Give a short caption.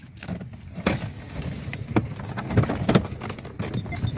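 A person getting out of a car with a phone in hand: scattered clicks, knocks and rustling of door and handling noise.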